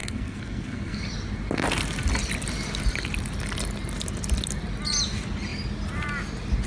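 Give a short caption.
Water sprinkling from a plastic watering can's rose onto potted plants and soil, in several pours.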